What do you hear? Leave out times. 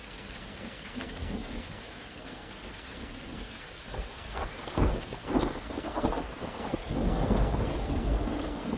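Thunderstorm on a film soundtrack.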